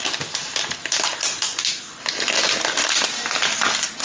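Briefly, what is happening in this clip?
A plastic packet crinkling as it is handled, with rapid, irregular crackles.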